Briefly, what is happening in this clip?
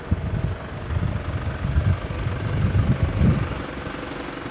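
Nissan Elgrand's 3.0 litre turbo diesel engine idling steadily.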